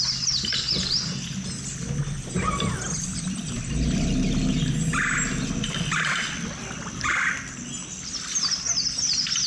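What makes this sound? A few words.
birds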